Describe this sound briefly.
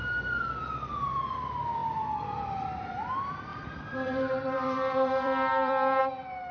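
Emergency vehicle siren on a responding Cincinnati Fire Department unit, sounding a wail.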